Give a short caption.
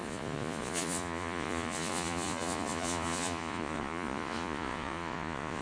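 Cardboard packaging being torn and dragged off a steel motorcycle shipping crate: continuous rubbing, scraping and rustling.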